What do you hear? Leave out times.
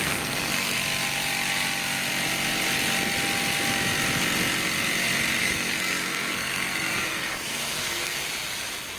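Stationary edge belt sander running with a steady hum while the edge of a wooden rudder blade is sanded.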